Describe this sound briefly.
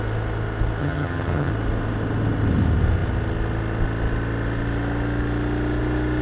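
A 2022 BMW R1250 RT's boxer-twin engine pulling under way, its note rising as the bike gathers speed.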